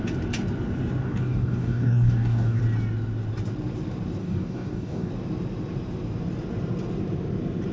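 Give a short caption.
Cabin noise of a Boeing 737-700 taxiing on the ground, heard from a window seat over the wing: a steady low rumble from its CFM56-7B engines at idle.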